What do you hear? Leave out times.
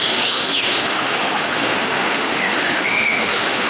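Steady rush of running water, like a stream, with a few short, high chirps now and then.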